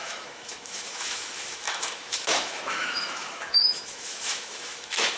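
Stiff wing feathers being pulled by hand from a freshly killed wild turkey: scratchy rustling of feathers with quills tearing loose, two sharper rips near the middle and near the end. The feathers are tough to pull because the bird has been dead a while.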